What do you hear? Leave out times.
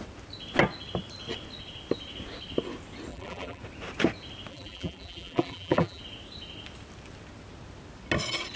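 Large kitchen knife cutting an eggplant on a wooden chopping block.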